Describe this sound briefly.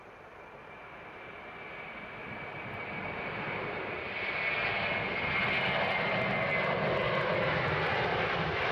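Jet engines of an Airbus A321 at takeoff power.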